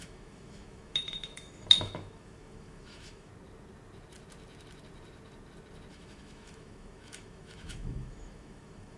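A paintbrush clinks against a small glass jar, likely the water pot, a few times about a second in. The last clink is the loudest and rings briefly. A soft low knock follows near the end.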